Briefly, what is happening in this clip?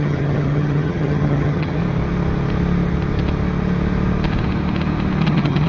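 Motorcycle engine running steadily while riding, with wind and road rush.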